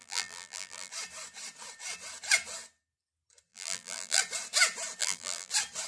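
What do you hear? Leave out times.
Hand hacksaw cutting through the plastic case of a motorcycle battery, in runs of rapid back-and-forth strokes broken by several short pauses.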